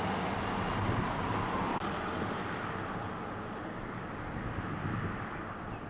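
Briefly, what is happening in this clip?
Multi-trailer diesel road trains passing close at high speed: loud, steady engine and tyre noise.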